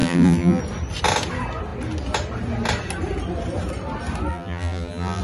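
A few sharp clicks from a screwdriver and scalpel prying at the edge of a MacBook Pro's aluminium bottom case, the loudest about one and a half seconds in. A short low voice sound comes about half a second in.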